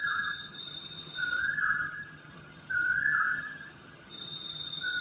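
An animal's short high call, rising then level, repeated about every second and a half.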